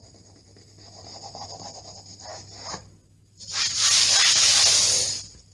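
Damp cloth rubbing on a painted wall to wipe off a scuff mark: light scrubbing at first, then a louder stretch of rubbing lasting about two seconds past the middle.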